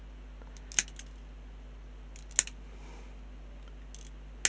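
Hobby side cutters snipping small bits off a plastic model kit part: three sharp snips, spaced about one and a half to two seconds apart.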